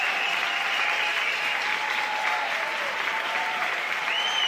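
Large theatre audience applauding steadily, with some cheering over the clapping.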